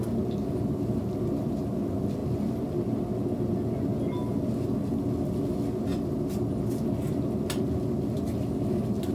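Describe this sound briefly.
Hotteok frying in margarine on a flat steel griddle, sizzling steadily over a low hum.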